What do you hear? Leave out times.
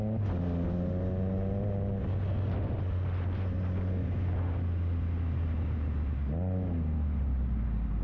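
Can-Am Spyder F3's three-cylinder engine under way.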